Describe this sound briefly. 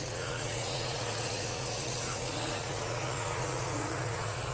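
Electric toothbrush running with a steady hum.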